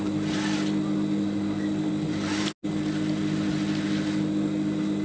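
Steady low electric hum, with faint scrapes of a screwdriver working on a sewing machine's needle-plate screws. The sound cuts out for a split second about two and a half seconds in.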